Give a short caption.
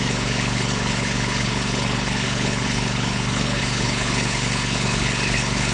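Zero-turn riding mower's engine running at a steady, unchanging speed.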